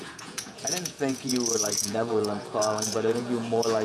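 A man's voice speaking, with faint light clinks now and then.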